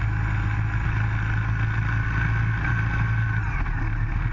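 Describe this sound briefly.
Baja SAE off-road buggy's small single-cylinder Briggs & Stratton engine running steadily as the car is driven, heard from the car itself.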